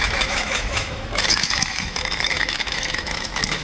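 Aerosol spray-paint can hissing as paint is sprayed, the hiss brightening about one and a half seconds in, over a steady low rumble.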